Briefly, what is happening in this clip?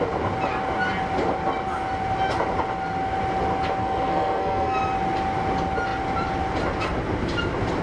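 Kintetsu 1021-series electric train running between stations: a steady rumble of wheels on rail with scattered rail-joint clicks.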